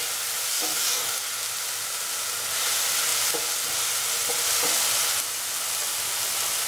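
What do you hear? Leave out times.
Tomatoes, onion and garlic sizzling in oil in a frying pan as a spatula stirs and breaks up the tomatoes, with a few faint taps of the spatula against the pan.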